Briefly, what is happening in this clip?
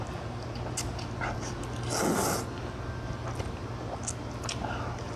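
A person slurping up mouthfuls of medium-thick wheat noodles with chopsticks.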